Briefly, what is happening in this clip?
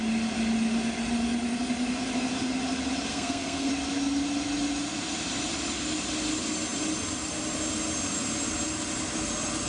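Helicopter start-up on an Airbus H125 (AS350 B3e Esquilo): the Arriel 2D turboshaft spools up with a whine that climbs steadily in pitch while the main rotor picks up speed.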